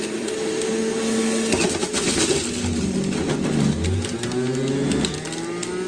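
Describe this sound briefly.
Electric juice extractor's motor running and grinding through celery and carrots. Its pitch sags several times as produce is pressed down the chute and climbs back as the motor recovers.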